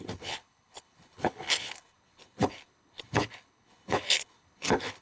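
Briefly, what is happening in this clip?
Kitchen knife cutting tomatoes on a wooden cutting board.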